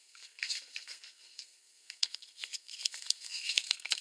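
Folded paper collector's checklist from a toy blind bag being unfolded and handled: irregular rustling and crinkling of paper with light clicks, starting about half a second in and busier again near the end.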